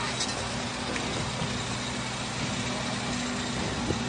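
Engine of a truck-mounted crane idling steadily, with a single small click about four seconds in.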